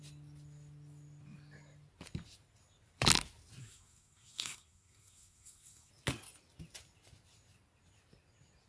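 Hands digging wild potato tubers out of dry soil: a handful of scattered sharp knocks and cracks, the loudest about three seconds in, dying down to faint rustling in the second half.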